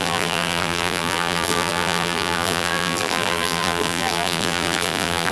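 A horse trotting on wet arena footing, its hoofbeats over a steady hiss of falling rain, with faint voices in the background.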